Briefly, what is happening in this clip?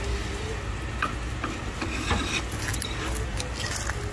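Dog licking and nibbling cake off a wooden cutting board, quiet, with a few light clicks and knocks spread through.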